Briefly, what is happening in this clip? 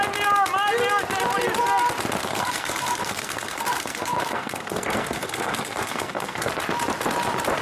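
Paintball markers firing in rapid strings of sharp pops.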